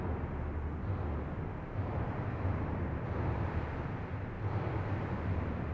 Namur, Belgique - The viaduct
This viaduct is one of the more important road equipment in all Belgium. It's an enormous metallic viaduct on an highway crossing the Mass / Meuse river. All internal structure is hollowed.
This recording is made inside the box girder bridge, as you can walk inside the bridge as in a metallic tunnel. Trucks make enormous explosions. Infrasounds are gigantic and make effects on the human body. It was very hard to record as everything terribly vibrate, but an accomplishment. Flavien Gillié adviced me and thanks to him.
Belgium